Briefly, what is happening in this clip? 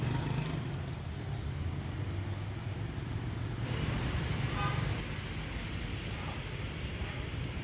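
Busy city street traffic.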